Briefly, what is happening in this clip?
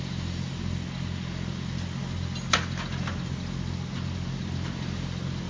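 A steady, low mechanical hum with an even pulse, like a running engine or generator.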